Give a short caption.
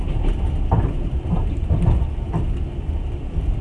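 Passenger train running on rails: a steady low rumble from the wheels, with irregular knocks and rattles scattered through it.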